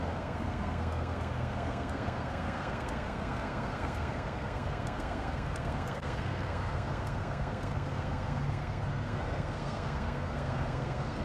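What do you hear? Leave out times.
Steady low engine drone that runs without let-up, with a few faint steady higher tones above it.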